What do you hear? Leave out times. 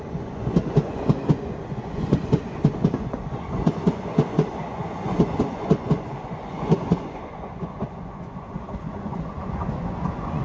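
Passenger coaches of a long express train rolling past close by, their wheels clacking over rail joints in quick clusters of beats over a steady rumble.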